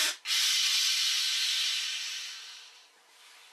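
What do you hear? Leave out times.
Snort-wheeze blown on an original Primos Buck Roar deer call, imitating a whitetail buck's snort-wheeze.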